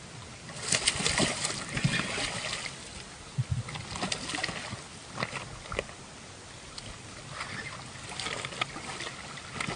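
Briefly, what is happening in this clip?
Sea water lapping and sloshing against the rocky shore.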